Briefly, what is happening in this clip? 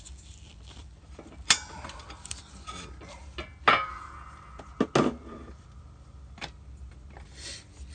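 Irregular sharp metallic clicks and ticks as a hand-operated shop press slowly forces a new wrist pin bushing into the tapered small end of a Cummins 4BT connecting rod, with a steady low hum underneath.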